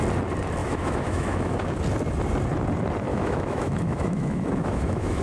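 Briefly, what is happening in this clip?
Small motorcycle running at a steady cruise, engine hum mixed with wind rushing over the microphone.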